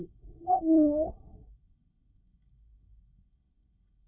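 A person's short wordless vocal sound in two parts in the first second and a half: a held note, then a wavering one. The rest is near silence.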